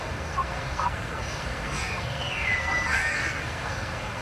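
A baby macaque's drawn-out, high-pitched cry about two seconds in, sliding down in pitch and then wavering before it stops. Faint high chirps repeat evenly in the background.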